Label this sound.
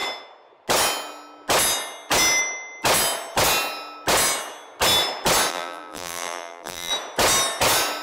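pistol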